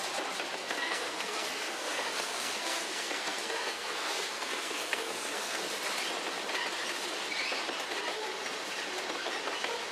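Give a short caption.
Freight train of covered hopper cars rolling past close by, steel wheels clicking over the rail joints with a faint wheel squeal.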